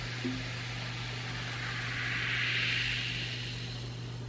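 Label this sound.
soda fizz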